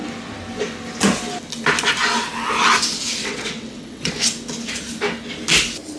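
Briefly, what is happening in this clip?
A kitchen knife cutting a raw salmon fillet on a wooden cutting board: about four sharp knocks of the blade on the board.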